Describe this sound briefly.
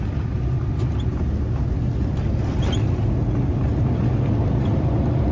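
Inside the cabin of a Boeing 787-9 landing: a steady rumble of engines and airflow with a faint steady whine during the last of the approach.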